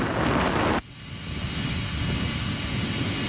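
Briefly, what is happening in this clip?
Makita cordless drill spinning a 3M Roloc bristle disc against the engine block deck, scrubbing off old head-gasket residue.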